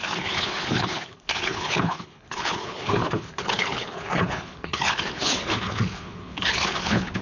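Small steel trowel scraping and pushing through wet, gravelly concrete in irregular strokes with brief pauses.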